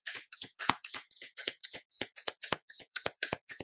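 A deck of tarot cards being shuffled by hand, a faint, quick run of soft card slaps, about four a second.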